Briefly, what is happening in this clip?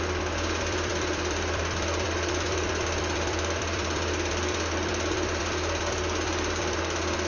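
Cine film projector running steadily, the continuous mechanical sound of its motor and film-advance mechanism.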